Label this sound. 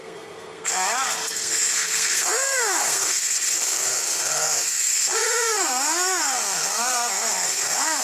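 air sander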